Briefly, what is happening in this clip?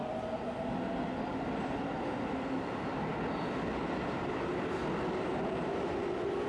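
Keio 7000 series electric train pulling away from a platform.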